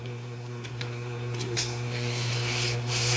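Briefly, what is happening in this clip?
Steady low electrical hum.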